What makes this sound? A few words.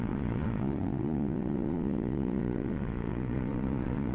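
motorcycle engine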